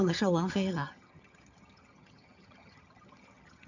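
A woman speaks one short line in Mandarin. After about a second she stops and only a faint, steady background hiss remains.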